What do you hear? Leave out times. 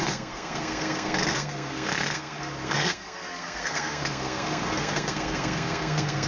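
Yamaha RXZ two-stroke single-cylinder motorcycle engine revving hard under load on a chassis dyno, its pitch climbing again and again as it is run up through the gears. Several brief sudden dips come at the shifts or throttle lifts.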